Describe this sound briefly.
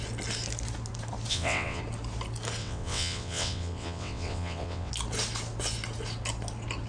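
Close-miked chewing and biting of saucy, spicy glazed chicken drumsticks: irregular wet smacks and crunches.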